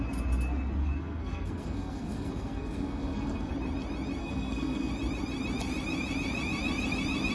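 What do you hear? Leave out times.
Thameslink Class 700 (Siemens Desiro City) electric multiple unit pulling into the platform and coming to a stand.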